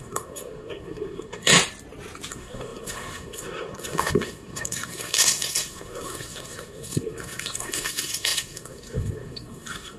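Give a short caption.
Close-miked sounds of a person chewing Maggi instant noodles and crisp fried samosa, with many short crunches and crackles scattered throughout.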